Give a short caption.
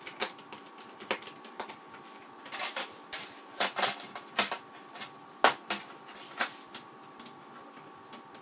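Irregular small clicks and taps of a screwdriver turning screws into a laptop's plastic bottom cover and of fingers handling the case, with a faint steady tone underneath.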